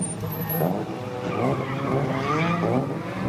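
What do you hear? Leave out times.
Drift cars sliding with engines at high revs, the pitch of several engines rising and falling over each other, and tyres squealing and skidding.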